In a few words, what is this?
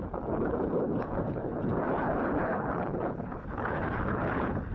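wind noise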